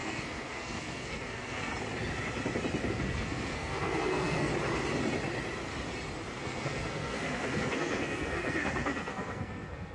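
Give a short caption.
A freight train hauled by an EF66 electric locomotive passing close by.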